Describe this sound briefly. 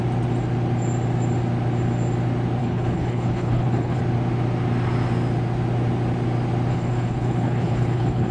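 Steady low mechanical hum with a faint hiss, unchanging in level and pitch.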